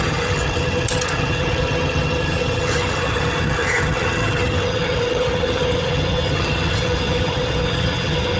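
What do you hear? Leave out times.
Steady whine of a 1/14-scale RC hydraulic excavator's pump running as the machine digs and loads, with a few sharp knocks.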